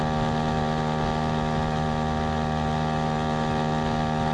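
YADAO 3.5 hp water-cooled two-stroke outboard motor running at a steady throttle under load, pushing a canoe. It holds one constant pitch, with no revving or change.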